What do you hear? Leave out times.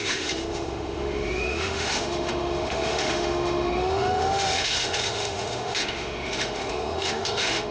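Stihl brush cutter engine running at high revs.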